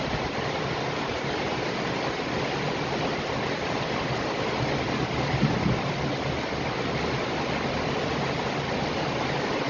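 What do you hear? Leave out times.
Heavy rain falling steadily in a continuous hiss.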